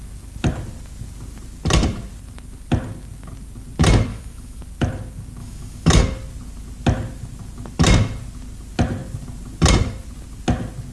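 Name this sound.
thuds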